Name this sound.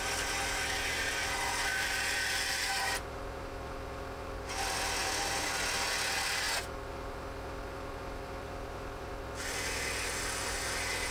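reciprocating saw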